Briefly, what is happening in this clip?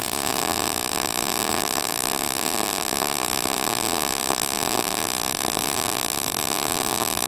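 MIG welding arc from a Lincoln Electric hobby welder shielded with C25 (75% argon, 25% CO2) gas, laying one continuous bead. It makes a steady, unbroken hiss.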